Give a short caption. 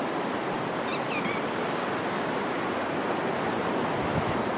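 Steady wash of sea surf on a sandy beach.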